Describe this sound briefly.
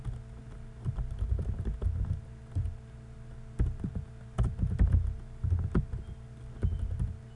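Computer keyboard keys typed in quick, uneven runs of clicks, over a steady electrical hum and a low rumble on the microphone.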